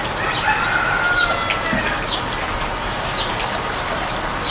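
A rooster crowing once, a long drawn-out call that falls slightly in pitch, with short high bird chirps scattered through.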